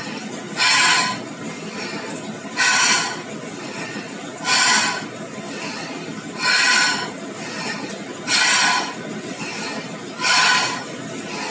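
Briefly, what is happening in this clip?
A woman's breathing during squats.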